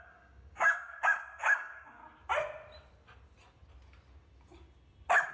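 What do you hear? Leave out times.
Labrador Retriever puppy barking over and over.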